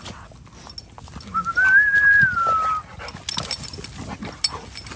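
A dog gives one long high whine, rising, holding, then falling away, over a second long. Around it are scattered light clicks and clinks from the dogs' metal chain collars as they tussle.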